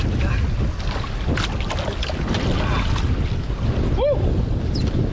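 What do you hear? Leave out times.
Wind buffeting the microphone over a steady low rumble from a small outrigger boat, with scattered knocks and splashes as a bigeye trevally is landed by hand over the side.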